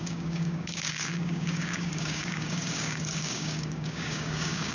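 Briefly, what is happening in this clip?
Dry curls of shaved soap being squeezed and crumbled between the fingers: continuous crisp crinkling and crunching.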